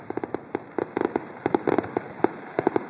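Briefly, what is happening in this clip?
Fireworks grand finale.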